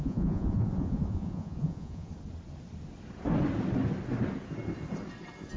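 A deep, rolling rumble that swells louder about three seconds in, then dies back.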